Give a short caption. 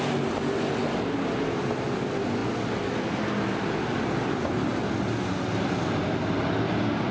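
A pack of dirt-track race cars running at speed, many engines sounding together, loud and steady.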